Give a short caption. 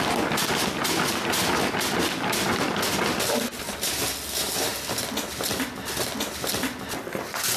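A cat digging in an open plastic sack of cat litter.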